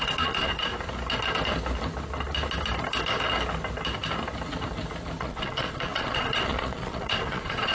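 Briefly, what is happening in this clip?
Wooden treadle spinning wheel running: a steady, fast mechanical clicking and rattling from the turning wheel and flyer, with a thin high squeak that repeats at a regular beat.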